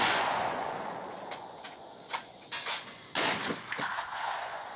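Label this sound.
rifle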